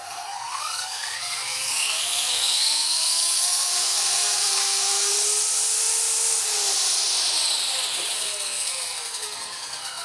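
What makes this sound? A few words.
RC helicopter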